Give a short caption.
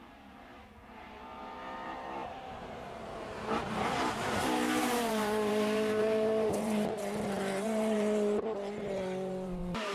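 Rally car engines at full throttle: a Ford Escort rally car grows louder as it approaches, its engine note climbing and dropping back with several quick gear changes. After an abrupt change, other rally cars rev hard and accelerate, one of them a Peugeot 205.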